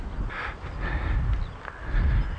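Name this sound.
wind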